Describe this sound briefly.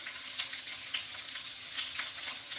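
Link sausages sizzling steadily in a frying pan, with frequent small crackles and pops of spitting fat.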